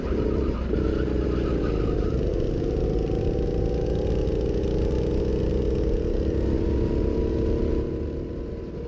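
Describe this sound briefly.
Go-kart engine running hard on track, its pitch rising and falling as the kart speeds up and slows through the corners, heard up close from the kart itself.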